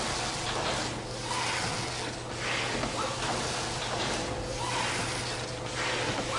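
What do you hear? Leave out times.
Rigid-box making machinery running through a repeating cycle.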